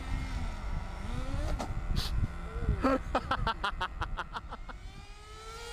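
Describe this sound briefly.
Small nitro engine of a radio-controlled car revving up and down, its high whine rising and falling as it accelerates and lifts off, with wind rumble on the microphone.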